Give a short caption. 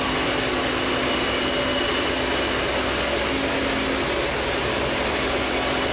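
A crane's engine running steadily under load while it hoists a generator, its steady hum wavering slightly in pitch now and then.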